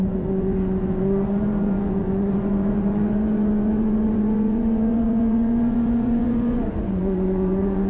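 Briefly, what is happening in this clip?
Renault Clio 197 Cup's 2.0-litre four-cylinder engine running hard on track.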